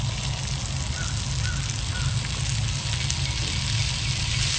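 Hash browns sizzling in hot oil in a pan over a campfire, the hiss growing louder toward the end.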